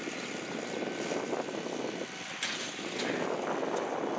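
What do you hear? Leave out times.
Case IH Magnum 180 tractor's diesel engine running steadily as it pulls a reel-type rock picker over the field.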